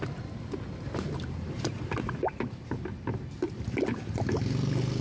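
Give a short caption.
A wooden stick stirring a flour-and-water slurry in a plastic basin: liquid sloshing with irregular knocks of the stick against the basin.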